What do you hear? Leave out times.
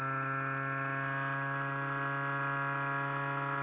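Electric model plane's Turnigy G10 brushless outrunner motor spinning a 10x6 propeller at steady cruise power, recorded from a camera on the airframe.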